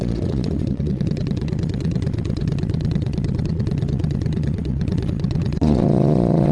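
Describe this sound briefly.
Indian Scout V-twin running through a Dean Speed Rampage slip-on exhaust.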